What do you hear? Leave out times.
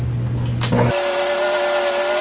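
A few clicks and knocks as the stand mixer's bowl and clear plastic lid are handled, over a low steady hum.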